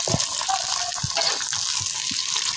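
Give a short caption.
Tel pitha batter deep-frying in hot oil in an iron karahi: a steady sizzle with fine crackling as the cake puffs up.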